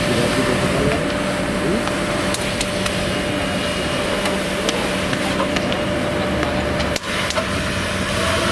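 A motor running steadily under a rushing background noise, with a few faint clicks and one sharp tick about six and a half seconds in.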